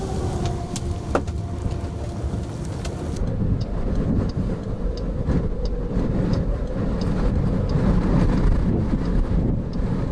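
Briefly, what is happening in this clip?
Storm field noise: steady wind on the microphone with rain, changing across several cuts.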